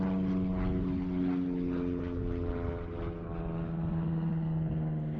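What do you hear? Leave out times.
Propeller airplane flying past, its engine drone a steady hum that slowly drops in pitch as it goes by.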